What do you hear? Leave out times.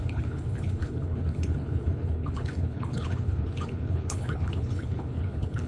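Small, irregular clicks of steel toenail nippers snipping and picking at toenail edges over a steady low hum.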